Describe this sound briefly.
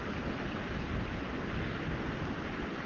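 Steady outdoor background hiss, even and unbroken, with no distinct animal calls.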